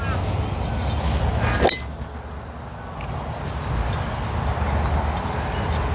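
A golf club striking a ball from a full swing: a single sharp crack about one and a half seconds in, over a steady rumble of wind on the microphone.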